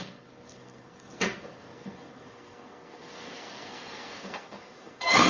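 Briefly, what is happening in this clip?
Industrial lockstitch sewing machine stitching a side seam, starting and stopping.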